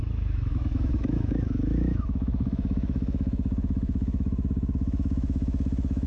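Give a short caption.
Enduro dirt bike engine being ridden hard, heard from the rider's helmet, its revs rising and falling constantly with the throttle.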